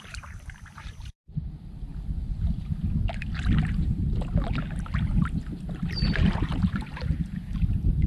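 Water lapping and splashing around a kayak under a low rumble of wind on the microphone, with a brief dropout about a second in. A bird gives a short falling chirp twice, around five and a half seconds in and near the end.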